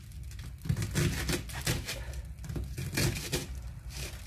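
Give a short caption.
Kitchen knife slicing through rolled savoy cabbage leaves onto a wooden chopping board: irregular crisp cuts and knocks of the blade on the board, with the leaves rustling as they are handled.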